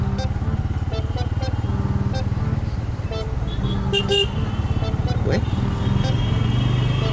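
Motorcycle engine running at low speed in traffic, a steady low hum. About halfway through, a vehicle horn gives two short toots.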